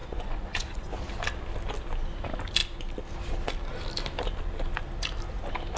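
Close-miked eating of sauced meatballs: biting and chewing, with sharp wet clicks about once a second.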